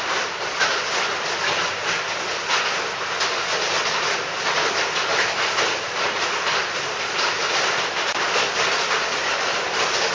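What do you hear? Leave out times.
Soldering iron tip dragged along the edge of a laminate jig, melting through greaseproof paper and thin plastic garden-bag film: a continuous scratchy rustle with irregular light ticks.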